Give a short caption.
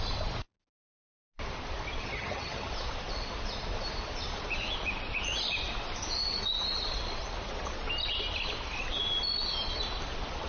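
Wild songbirds chirping and calling in short, high notes over a steady outdoor hiss.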